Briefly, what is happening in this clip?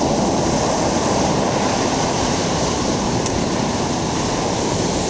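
Ocean surf breaking and washing up a sand beach, a steady rushing that does not let up.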